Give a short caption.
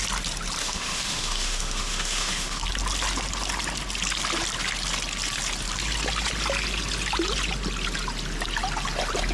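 Water trickling and splashing steadily, with many small irregular splashes.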